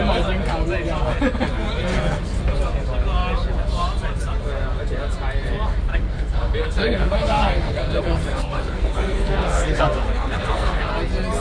Lingya, Kaohsiung - In the subway
In the subway, Sony PCM D50 + Soundman OKM II